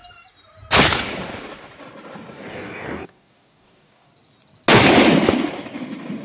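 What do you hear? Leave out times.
A scoped .30-06 bolt-action rifle fired.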